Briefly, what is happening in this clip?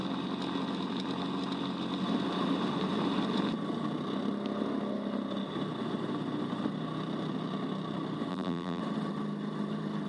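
Dune buggy engine running steadily, heard from on board, its pitch shifting up or down in steps a few times.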